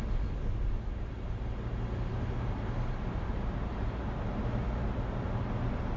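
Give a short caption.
Steady low rumble of a car's engine and tyres on the road, heard from inside the cabin while driving.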